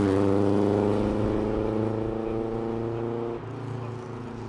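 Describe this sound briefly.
Engine of an old classic car driving past on a city street.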